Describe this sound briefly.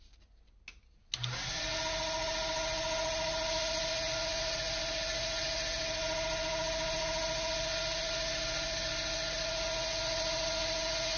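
A few light handling clicks.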